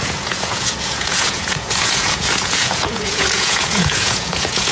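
A yellow padded mailer envelope crinkling and rustling as it is handled and opened, with many small irregular crackles.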